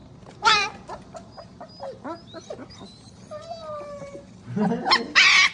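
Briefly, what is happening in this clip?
Siberian husky puppy howling.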